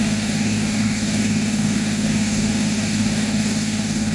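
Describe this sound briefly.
Sawmill's power-unit engine running steadily at a constant speed, an even drone that does not change.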